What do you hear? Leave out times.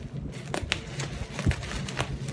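Clear plastic packaging crinkling and rustling as it is handled and pulled open, with irregular sharp crackles.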